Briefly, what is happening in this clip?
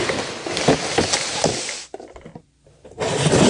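Box packaging scraping and rustling as a toy truck is pulled out of its box, in several bursts with sharp clicks and knocks.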